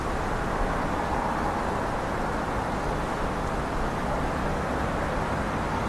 Lithuania, Kedainiai, Old Market Place
autos on stone pavement